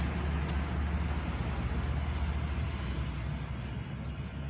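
Steady rumble of road traffic passing nearby, with no single event standing out, easing slightly near the end.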